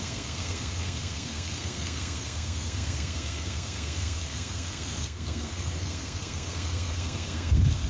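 Pieces of salted fish frying in hot oil in a wok, a steady sizzle over a low steady hum. Near the end there is one low thump as the fish is turned with tongs.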